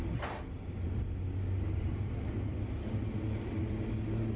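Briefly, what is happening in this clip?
Door-closing warning beeps of an EN71 electric multiple unit.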